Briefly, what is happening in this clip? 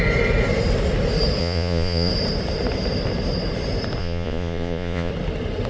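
Container freight train passing and receding, its rumble fading steadily.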